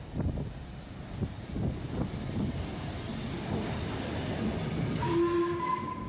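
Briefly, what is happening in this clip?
Steam locomotive 45699 Galatea, an LMS Jubilee class 4-6-0, passing close by with its train of coaches rumbling past.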